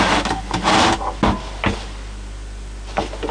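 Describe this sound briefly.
A portable colour CRT TV is handled, giving a rustling shuffle and a couple of clicks.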